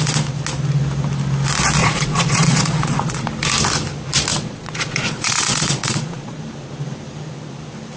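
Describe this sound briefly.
Paper pages of a hardcover book being turned by hand.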